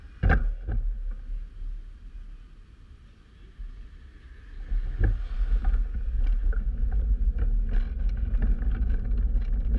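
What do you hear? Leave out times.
Street noise from a fixed-gear bicycle riding through city traffic.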